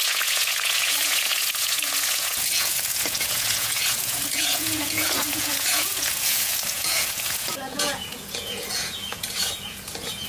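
Sliced onions sizzling in hot oil in an iron kadai, stirred and scraped with a metal spatula. The sizzle is loudest at first and slowly dies down.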